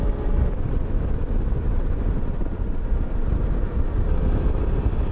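Steady riding noise from a 2020 Suzuki V-Strom 650 motorcycle cruising along a mountain highway: a dense low rumble of wind and road noise, with the faint steady note of the V-twin engine underneath at an even pace.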